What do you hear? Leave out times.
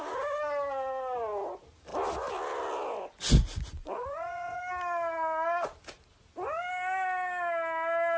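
A young cat yowling: three long, drawn-out wails with a slightly falling pitch, with a harsher, noisier stretch between the first two.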